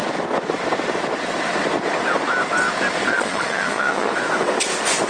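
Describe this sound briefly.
Strong wind buffeting the microphone, a steady rushing noise.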